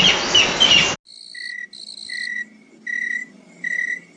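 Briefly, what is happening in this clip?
Birds chirping and whistling over a rapid, even pulsing trill.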